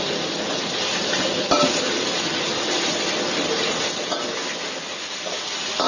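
Chicken pieces sizzling steadily as they fry in hot oil in a wok, with a metal spatula scraping and clinking against the wok as the pieces are turned over; one sharp clink about one and a half seconds in.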